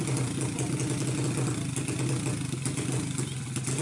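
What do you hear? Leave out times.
Yamaha Jupiter Z drag bike's single-cylinder four-stroke engine, bored up to 200cc, running loud and steady through its open racing exhaust.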